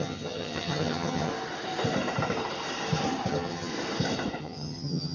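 An electric commuter train passing close by at speed, its wheels clattering rhythmically over the rail joints, with a level crossing bell ringing in a steady repeat. Near the end the clatter thins and a high wheel squeal comes in.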